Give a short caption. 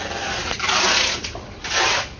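Rubbing and scraping as whole trevally are shifted against each other and the plastic fish crate.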